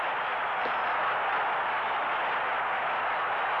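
Steady, even hiss-like noise on an old film soundtrack, with no distinct sounds standing out of it.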